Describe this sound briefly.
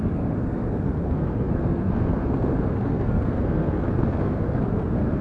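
Steady rush of wind and airflow buffeting the microphone of a small keychain camera riding on a Parkzone Radian electric glider in flight, a low, even noise with no engine note standing out.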